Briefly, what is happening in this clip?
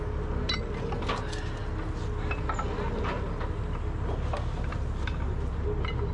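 Scattered metal clinks of tow chains, hooks and wire rope being handled on a heavy wrecker's rear deck, over the steady low rumble of the truck's diesel engine running.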